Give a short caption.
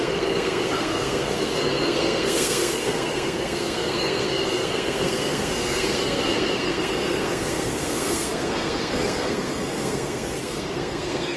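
New York subway train noise in the station.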